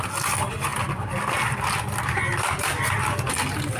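Packaging of a new wheel bearing being handled: a cardboard box opened and the bearing pulled from a plastic bag, crinkling and rustling with a few sharp clicks.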